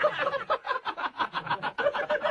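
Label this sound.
laughter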